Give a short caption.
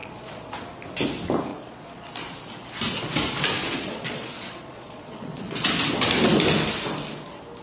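Two dogs play-wrestling on a hardwood floor: scuffling, bumps and claws scrabbling on the wood in short, irregular bursts.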